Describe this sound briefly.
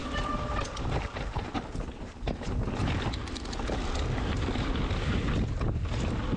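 Mountain bike ridden fast down a dirt and rock trail: wind buffeting the microphone over tyre roar and the rattle of the bike over bumps.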